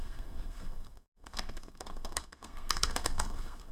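Computer keyboard typing: irregular quick keystrokes, with a brief pause a little after one second and a faster run of keys around three seconds in.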